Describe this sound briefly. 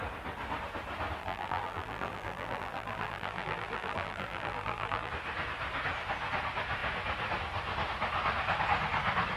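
Industrial saddle tank steam locomotive hauling a train of coaches, its exhaust chuffing rapidly and steadily and growing louder as it approaches.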